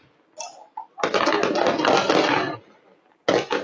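Fireworks and firecrackers going off in fast runs of sharp pops and crackles: a run lasting about a second and a half, a short gap, then another run starting near the end.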